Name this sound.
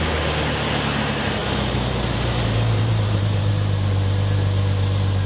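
car engine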